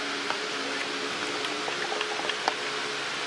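Steady air-conditioning hiss filling a large shop, with faint held tones underneath and a few light clicks.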